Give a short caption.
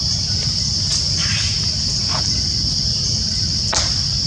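Steady high-pitched drone of insects over a low rumble.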